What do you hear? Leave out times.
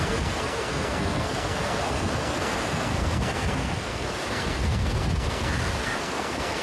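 Ocean surf breaking and washing up a sandy beach, with wind buffeting the microphone in low rumbling gusts.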